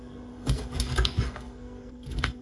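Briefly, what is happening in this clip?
Kitchen knife slicing a peeled eggplant into rounds on a wooden cutting board.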